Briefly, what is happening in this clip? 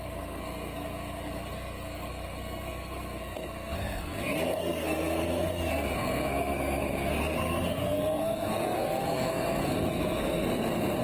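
Triumph Tiger 800 XCa's three-cylinder engine running steadily.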